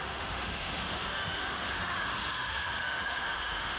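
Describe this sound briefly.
MAX light-rail train rolling past close by on street track: a steady rumble of wheels and traction motors on the rails as the cars go by.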